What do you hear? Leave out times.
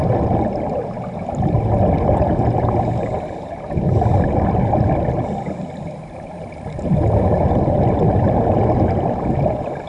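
Underwater breathing from a diver's air supply close to the camera.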